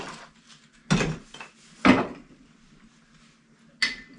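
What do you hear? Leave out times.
Old plaster and wooden lath being pulled and broken apart by hand: a dense, continuous run of crackling, clicking and clattering of plaster bits and lath.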